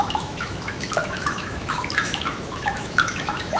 Lithuania, country, under the bridge
as waters flow under the little bridge...